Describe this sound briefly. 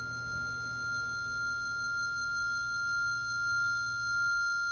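A steady, high-pitched ringing tone held over a low drone, the film soundtrack's tension effect.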